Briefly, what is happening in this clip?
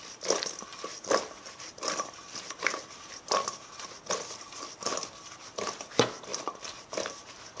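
Marinated zucchini slices being tossed in a stainless steel mixing bowl.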